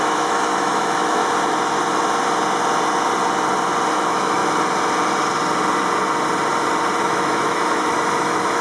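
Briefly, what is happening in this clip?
Grimonprez semi-automatic bridge saw cutting a stone block with its water-cooled circular blade.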